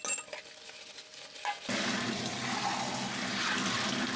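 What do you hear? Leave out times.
Washing up at a stainless steel kitchen sink: a few knocks and clatters of utensils being scrubbed.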